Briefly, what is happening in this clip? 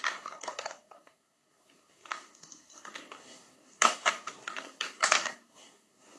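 Hollow plastic balls and small plastic toys clattering and rustling against each other and the plastic tub as a hand moves them. The sound comes in a few short bursts.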